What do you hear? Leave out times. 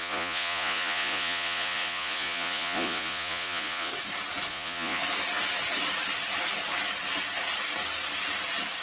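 Onion and ground garlic, ginger and cumin paste sizzling steadily in hot oil in a metal kadai, stirred with a metal spatula, with a few sharp clicks of the spatula against the pan. The spice paste is being lightly fried.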